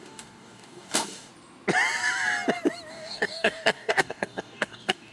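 A single sharp snap about a second in, as the rope pulled by the car gives way. Then loud, wavering, voice-like sounds with a run of sharp clicks for about three seconds.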